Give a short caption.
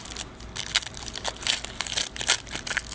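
Foil wrapper of a 2019-20 Panini Revolution basketball card pack being torn open by hand.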